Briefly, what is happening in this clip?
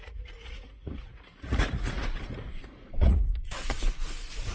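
Movement and handling noises of someone getting into a car seat with a rustling paper takeaway bag.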